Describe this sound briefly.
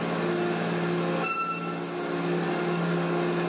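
A diesel train engine runs with a steady low hum.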